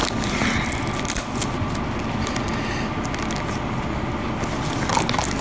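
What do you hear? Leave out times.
Plastic packaging on a Blu-ray set being picked at and torn open by hand.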